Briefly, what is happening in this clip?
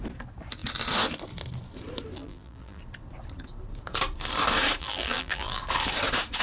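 Close-miked eating sounds: chewing and lip smacks with crunches and scrapes, as chocolate cake and sweets are eaten.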